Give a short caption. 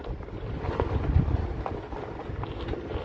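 Wind buffeting the microphone in uneven gusts, with a few faint footsteps on sandy, gravelly dirt.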